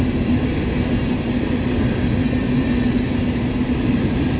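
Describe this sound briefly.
Empty coal hopper cars rolling past at speed: a steady rolling rumble with a low drone.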